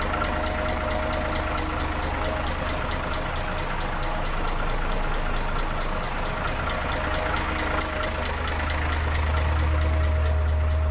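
Hino common-rail diesel truck engine idling steadily on a newly fitted supply pump and injectors. Its low rumble grows louder about eight and a half seconds in.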